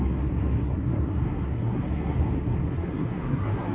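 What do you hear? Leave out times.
Car engine and road noise heard from inside the cabin, a steady drone with the engine pulling under acceleration.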